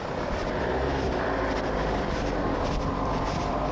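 Steady engine noise of a motor vehicle close by, swelling slightly at first and easing near the end.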